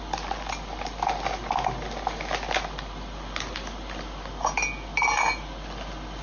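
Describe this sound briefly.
Paper sachet crinkling as its contents are shaken into a ceramic mug, with a metal spoon clinking against the mug.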